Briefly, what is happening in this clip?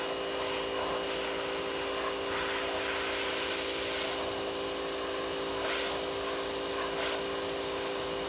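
Pressure washer running with a steady hum, its high-pressure jet hissing as it sprays into a diesel intake manifold to flush out soot.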